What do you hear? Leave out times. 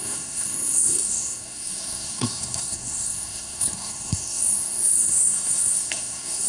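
Insects, crickets by the sound of it, chirring high-pitched in swelling and fading patches, with a few sharp clicks or knocks.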